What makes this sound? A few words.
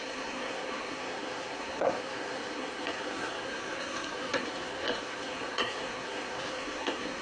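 spoon and bowl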